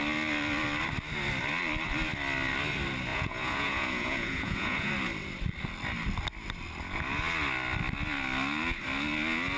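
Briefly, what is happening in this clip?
A 250cc motocross bike engine ridden hard, revving up and down through the gears and corners.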